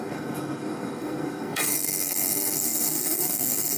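A spark gap driven by a neon sign transformer switched on about two seconds in: a sharp snap, then a steady buzzing hiss as the gap arcs continuously.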